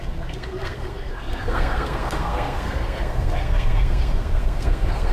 Grevenbroich Am Sodbach, Grevenbroich, Deutschland - Parking lodge of different school
We are at a parking lodge between two different schools. We use a "ZoomH1" microphone.